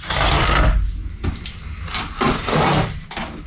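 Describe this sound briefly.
A taped cardboard box being opened by hand: a string of irregular scraping and rustling bursts as the packing tape is worked loose and the cardboard flaps are handled.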